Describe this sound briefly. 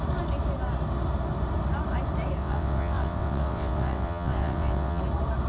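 Steady rumble of a moving road vehicle heard from inside the cabin, with indistinct voices of other passengers talking underneath.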